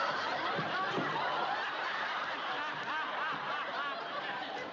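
Studio audience laughing, a loud swell of many voices that breaks out at once and carries on.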